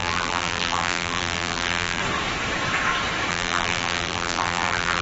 Beselich Niedertiefenbach, Grabenstr. - water in drain
place revisited, winter night, quiet village. this sound is one of the oldest i remember. or more precise, a few meters away, the sound of a beautiful little creek disappearing in a drain pipe.
her miserable body wastes away, wakeful with sorrows; leanness shrivels up her skin, and all her lovely features melt, as if dissolved upon the wafting winds—nothing remains except her bones and voice - her voice continues, in the wilderness; her bones have turned to stone. She lies concealed in the wild woods, nor is she ever seen on lonely mountain range; for, though we hear her calling in the hills, 'tis but a voice, a voice that lives, that lives among the hills.